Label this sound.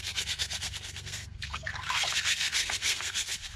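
scrubbing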